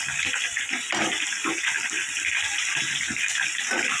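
Pieces of meat deep-frying in a pot of hot oil: a steady sizzle with sharp crackling pops, the loudest about a second in.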